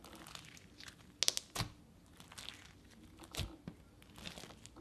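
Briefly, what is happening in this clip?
Hands pressing and kneading a light blue cream cheese slime with foam beads: sharp clicks and pops as air pockets in the slime are squeezed, with a faint crunchy crackle from the foam beads.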